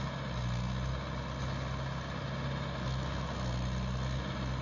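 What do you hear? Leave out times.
Excavator running close by: its engine and hydraulic whine dip and rise as the arm works, with several sharp metal clanks from the bucket.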